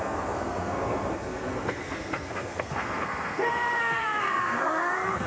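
A steady, train-like rumble, then from about three and a half seconds in several pitched whines that slide mostly downward in pitch.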